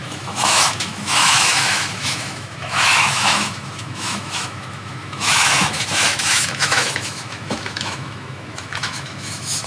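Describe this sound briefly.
Handling noise from a homemade battery charging station of packing foam on a 3 mm MDF base as it is slid and turned on a plastic cutting mat: several short rubbing scrapes with a few light knocks.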